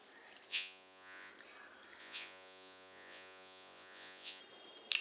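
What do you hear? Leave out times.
A flint-wheel lighter being struck in a few sharp clicks.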